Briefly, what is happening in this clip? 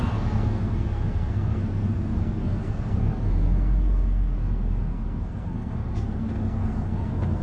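A London bus in motion, heard from on board: its engine and road noise, with the low engine hum rising and falling as it pulls away and slows, and a few sharp knocks and rattles from the bodywork.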